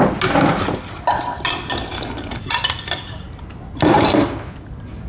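Chopsticks and spoons clinking and scraping against bowls of noodle soup as two people eat, with one loud rush of noise about four seconds in.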